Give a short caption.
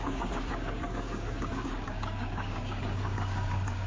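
Diesel engine of a small crawler bulldozer running steadily.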